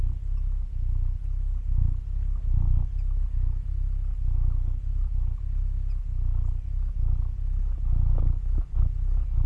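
Domestic cat purring close to the microphone, a steady low rumble, with a few sharp clicks near the end.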